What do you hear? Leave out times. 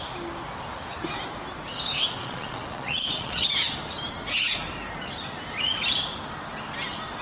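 Small birds chirping.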